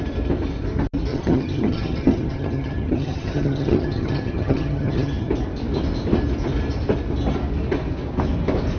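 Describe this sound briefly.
White Pass & Yukon Route passenger railcar rolling along the track: a steady low rumble with wheels clicking over the rail joints, heard from the car's open platform.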